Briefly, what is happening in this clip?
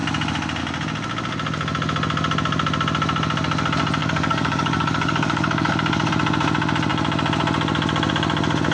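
Single-cylinder diesel engine of a two-wheel hand tractor running steadily under load while it ploughs a flooded rice paddy.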